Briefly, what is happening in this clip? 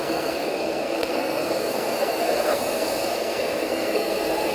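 Steady hiss and crackle of a shielded metal arc (stick) welding arc burning while a reinforcing pad is welded around a nozzle on a pressure-vessel head.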